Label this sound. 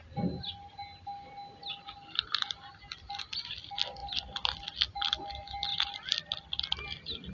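bird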